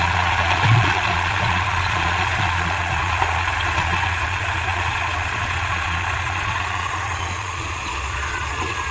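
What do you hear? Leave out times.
Farm tractor's diesel engine running steadily while tilling a field, heard from a distance.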